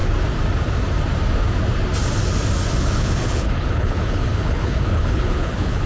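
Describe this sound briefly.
Compressed-air gun hissing in bursts.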